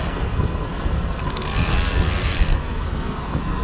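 Wind buffeting the microphone on a trolling boat, with choppy water hissing past the hull and the outboard motor running under it. A stretch of louder hiss ends abruptly about three seconds in.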